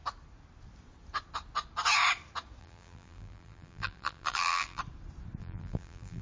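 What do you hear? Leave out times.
Bantam chickens calling.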